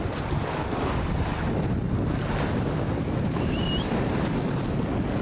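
Wind buffeting the camera microphone in a steady rumble, with small waves washing onto the sand beneath it. A brief high chirp sounds about three and a half seconds in.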